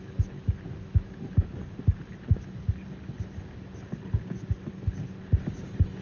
Zarasai, Lithuania, lake Zarasas underwater
Hydrophone listening in lake Zarasas.
Zarasų rajono savivaldybė, Utenos apskritis, Lietuva